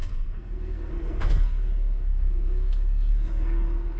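Citroën DS heard from inside the cabin while driving slowly: a steady, loud, low engine and road rumble.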